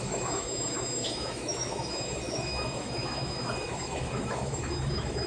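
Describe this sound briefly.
Steady low hum with a rushing, water-like noise from aquarium equipment, typical of air pumps running sponge filters bubbling in the tanks.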